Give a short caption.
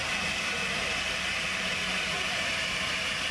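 Steam locomotive hissing loudly and steadily as steam blows from its cylinder drain cocks.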